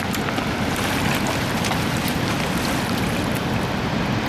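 Steady rushing noise of river water and wind, with a few sharp clicks of cobblestones knocking together underfoot in the first two seconds.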